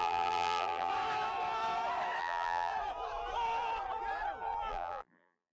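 A crowd of young people screaming and yelling together, many voices at once with one held shout standing out. It cuts off suddenly about four and a half seconds in.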